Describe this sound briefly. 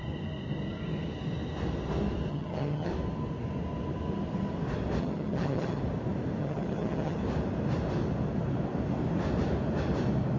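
TTC Bombardier Toronto Rocket subway train departing the station.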